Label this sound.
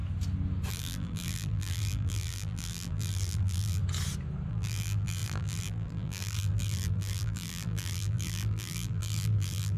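spray paint can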